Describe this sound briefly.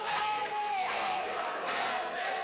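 Men's voices chanting a noha in long held notes over a crowd beating their chests in matam, a steady run of hand slaps under the chant.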